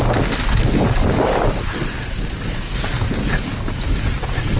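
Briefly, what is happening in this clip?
Mountain bike descending a steep, rough trail at speed: wind buffeting the microphone over the rolling of tyres on dirt, with the bike clattering and knocking over roots and rocks.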